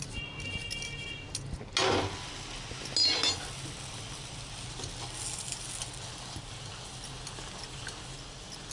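A steel spoon scraping and clinking on a tawa and against the oil bowl, with a ringing scrape near the start and two sharp metallic clinks about two and three seconds in. After that, the oiled paratha sizzles faintly on the hot tawa.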